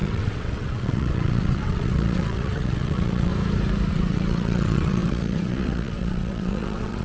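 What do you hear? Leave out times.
Street traffic in light rain.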